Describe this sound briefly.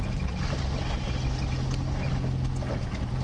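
Off-road vehicle's engine running under way on a dirt track, a steady low hum whose pitch shifts down and back up a couple of times as the throttle changes.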